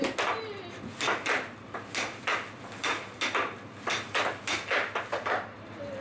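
Air hockey rally on a home-made wooden table: a plastic puck clacks against the mallets and the wooden rails in a fast, irregular string of sharp knocks. Under them runs a low steady hum from the table's air blower.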